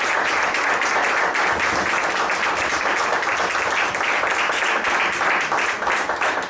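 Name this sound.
audience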